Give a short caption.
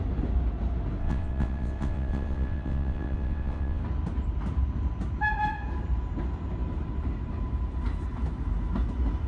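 New York City subway trains running through an elevated station.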